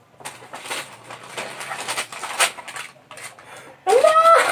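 Cardboard shoebox lid being lifted and tissue paper rustling for a few seconds. About four seconds in comes a short, louder high-pitched call that rises and falls.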